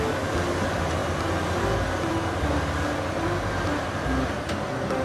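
Caterpillar 6015B hydraulic mining excavator working steadily, its diesel engine and hydraulics running as it empties its bucket into a dump truck and swings back.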